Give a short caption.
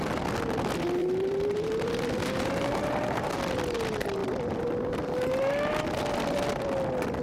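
A car engine accelerating and easing off over and over.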